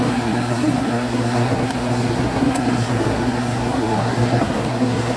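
Goodman GHP15M 5-ton packaged heat pump running on low speed: a steady rush of the outdoor fan over a steady low hum, reading about 80 dB at three and a half feet.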